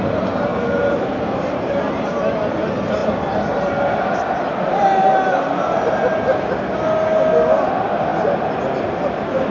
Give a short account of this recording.
Goal for Cologna in the match against Bochum